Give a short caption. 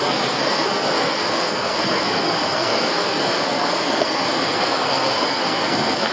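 River rapids: whitewater rushing and churning over rocks in a steady wash of noise.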